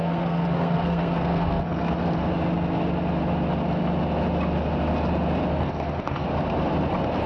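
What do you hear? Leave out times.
Scania K93CRB bus's six-cylinder diesel engine under way, heard from inside the saloon over road noise. The engine note shifts in pitch several times.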